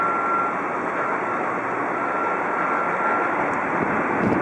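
Airbus A380 jet engines running as the airliner rolls down the runway: a steady roar with a faint high whine that comes and goes, and a brief click near the end.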